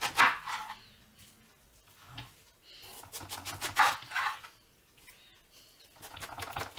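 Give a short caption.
A kitchen knife cutting through peeled watermelon flesh on a wooden cutting board.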